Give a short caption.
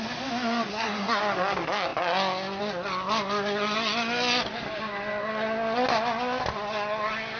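Citroën DS3 WRC rally car's 1.6-litre turbocharged four-cylinder engine driven hard, its revs rising and falling through corners, with a few sharp bangs from the anti-lag system.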